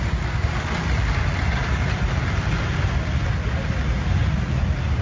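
Steady vehicle engine and street traffic noise with a heavy low rumble.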